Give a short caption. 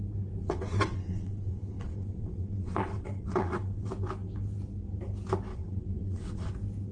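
Kitchen knife slicing button mushrooms into strips on a plastic cutting board.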